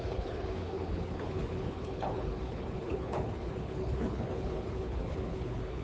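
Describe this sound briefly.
Steady mechanical hum of a powered-up machining center.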